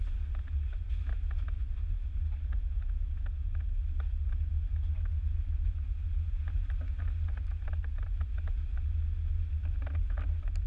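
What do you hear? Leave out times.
Jeep driving on a gravel road, heard from a camera on its hood: a steady low rumble with many small crackles and ticks from the gravel under the tyres.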